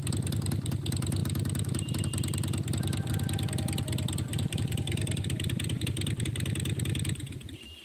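Motorcycle engine running, with a dense stream of rapid firing pulses. It drops away about seven and a half seconds in, then picks up again.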